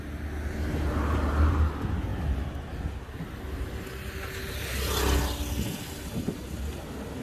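Cars passing on a city avenue, the rush of their tyres and engines swelling and fading twice: once about one and a half seconds in and again, louder, about four and a half seconds in.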